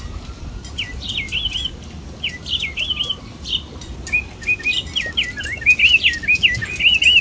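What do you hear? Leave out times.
Toy songbird chirping.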